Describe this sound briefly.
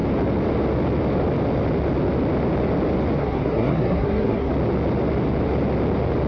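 Waco open-cockpit biplane in cruising flight: steady drone of the engine and propeller mixed with heavy wind rush over a microphone mounted outside on the wing.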